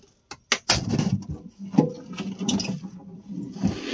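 Old 12-volt lead-acid battery being worked loose and lifted out of its compartment: its case scraping and knocking against the box, with a couple of sharp knocks about a second and two seconds in.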